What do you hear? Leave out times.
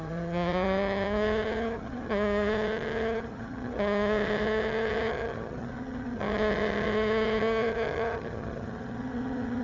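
Formula Renault 2.0 car's four-cylinder engine, recorded on board: held high in gear.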